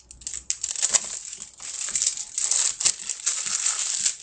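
Plastic shrink-wrap crinkling and crackling as it is peeled off a Blu-ray case, louder and busier from about one and a half seconds in.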